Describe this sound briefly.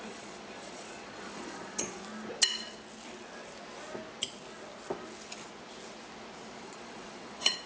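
A metal fork stirring thick oatmeal cookie dough in a glass mixing bowl: a steady scraping, squishing stir broken by several sharp clinks of the fork against the glass.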